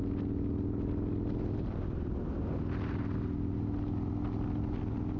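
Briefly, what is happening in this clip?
Harley-Davidson V-twin motorcycle engine running under way, its pitch drifting gently up and down as speed changes, with wind noise on the microphone.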